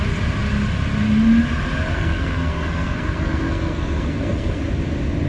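Speedboat outboard motors running as the boats pull away, one engine rising in pitch as it speeds up about one and a half seconds in, over a steady low rumble.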